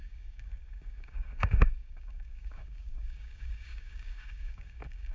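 Skis sliding over snow with a steady wind rumble on the pole-mounted camera's microphone, and one sharp knock a little under two seconds in.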